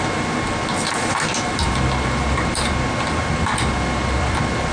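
Scattered small clicks and taps as fingers handle the plastic trim and connectors of an opened HP Pavilion dv2000-series laptop, the sharpest click right at the start.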